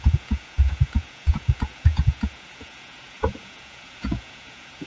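Computer keyboard keys being pressed again and again for repeated undo (Ctrl+Z), heard as dull thumps. About a dozen come in quick succession over the first two and a half seconds, then a few single ones.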